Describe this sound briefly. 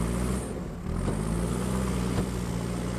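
JCB 3DX backhoe loader's diesel engine working under load, revving up and easing back again and again as the front loader bucket pushes soil.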